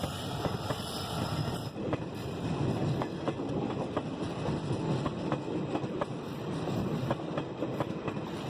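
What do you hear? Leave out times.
Diesel-hauled passenger train passing close by, its wheels clattering and clicking over the rail joints.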